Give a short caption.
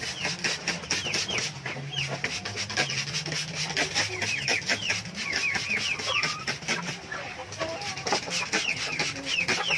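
A flock of young hens clucking and cheeping, with many short, high, falling peeps in quick succession over low clucking. A few sharp clicks stand out.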